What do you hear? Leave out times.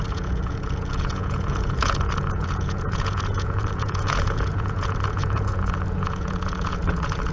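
Off-road vehicle engine running steadily under way, with bumps and rattles from riding over a dirt track.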